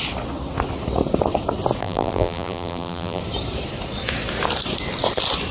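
Dry leaves and grit crackling and crunching underfoot in short, sharp clicks: a cluster about a second in, and a louder, denser run near the end.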